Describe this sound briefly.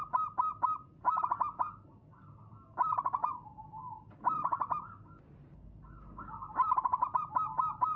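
Local Javanese zebra dove (perkutut) singing: repeated coo phrases, each a quick run of staccato notes, with short pauses between phrases.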